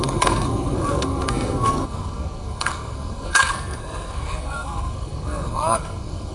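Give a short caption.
A baseball bat striking pitched balls in a batting cage.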